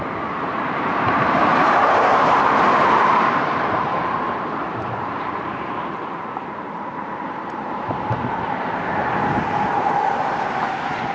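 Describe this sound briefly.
Road traffic.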